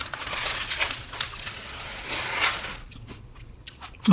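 Crisp crunching and crinkling close to the microphone, from chewing and from a sheet of roasted seaweed (gim) being handled; it dies down about three seconds in.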